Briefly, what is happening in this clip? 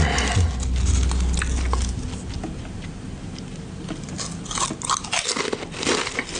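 Close-miked biting and chewing of crunchy ridged potato chips: dense, crackling crunches.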